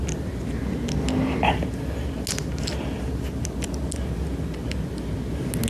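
Loose plastic LEGO pieces clicking against one another as fingers sort through a pile of them: scattered sharp clicks, the loudest about two and a half seconds in and a quick cluster near the end.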